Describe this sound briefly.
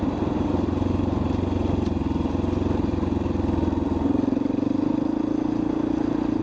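Motorcycle engine running while the bike is ridden, its note stepping up and down several times as the throttle and speed change.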